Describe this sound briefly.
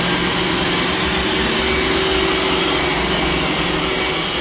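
iRobot Roomba s9 robot vacuum running.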